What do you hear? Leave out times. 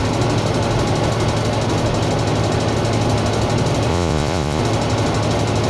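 A steady low machine hum, unchanging throughout, with a constant low drone and a faint even hiss above it.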